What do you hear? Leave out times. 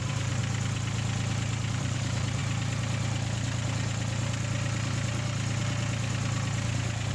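Farm tractor's diesel engine running steadily while it pulls a disc plough through the soil, a constant low drone with a knocking clatter. It is heard close up from the driver's seat, right beside the exhaust stack.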